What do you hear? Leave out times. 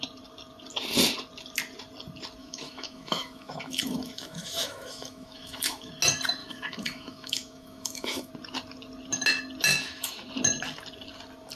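Metal fork and spoon clinking and scraping against a ceramic plate at irregular intervals, with chewing between the strokes. A faint steady hum runs underneath.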